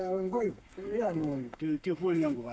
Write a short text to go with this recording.
Mugande, Zubo's project officer describes where we are and introduces us to the Tuligwasye Women Group who are working at this site maintaining a garden during the rainy season. Zubo Trust recently assisted the women in the construction of a pond for fish farming. Zubo Trust is a women’s organization bringing women together for self-empowerment.